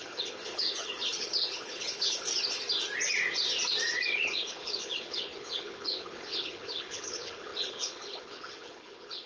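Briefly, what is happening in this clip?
Several small garden songbirds chirping and twittering in quick, dense runs, with a few lower warbled phrases mixed in, over a faint steady hum.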